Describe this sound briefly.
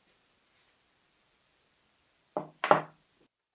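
Scattered short clanks, knocks and scrapes of steel on the rusty cast-iron body of an old bench vise as it is taken apart by hand: a tool working inside the body, a loose steel plate lifted out and set down, and the heavy body shifted on the bench. They come in separate clusters with quiet gaps.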